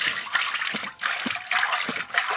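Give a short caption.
Cooking oil pouring in a heavy stream from a large plastic jug into a big metal wok, splashing into the pan.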